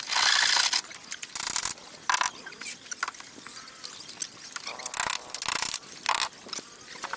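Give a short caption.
Hammer blows on the wooden hull of a large plank boat as a side plank is fastened: sharp, irregular strikes, often several in quick succession.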